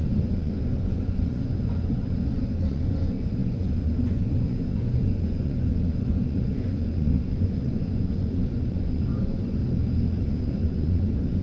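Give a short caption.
Steady low rumble of city street noise, even throughout with no single event standing out.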